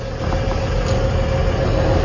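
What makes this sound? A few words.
truck engine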